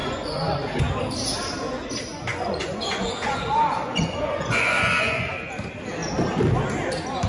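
A basketball bouncing on a hardwood gym floor during play, with a sharp thud about a second in and more knocks later, amid players' voices echoing in a large gym.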